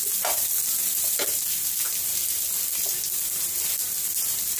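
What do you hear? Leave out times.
Sliced onions sizzling in hot oil in a non-stick frying pan over high flame, stirred with a wooden spatula. A few scrapes and knocks of the spatula against the pan stand out.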